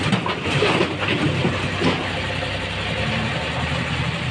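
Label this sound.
backhoe loader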